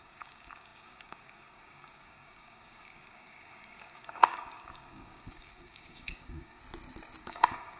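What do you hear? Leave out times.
Fingers squeezing and digging into halved grapefruit: a soft crackling and squelching of the juicy pulp.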